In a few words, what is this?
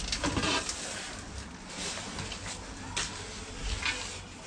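metal panel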